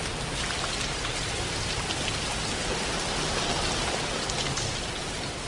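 Steady rain falling, a soft even hiss with scattered drop ticks, fading out near the end.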